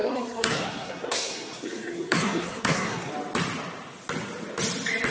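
Basketball being dribbled on a gym floor: about eight sharp bounces at an uneven pace, each ringing briefly in the hall.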